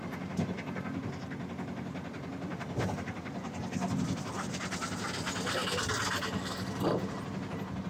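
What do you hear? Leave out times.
A road vehicle driving along, a steady engine and road noise.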